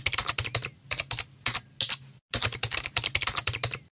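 Computer keyboard typing: a quick, irregular run of key clicks over a faint low hum, with a short break about halfway, cutting off suddenly at the end.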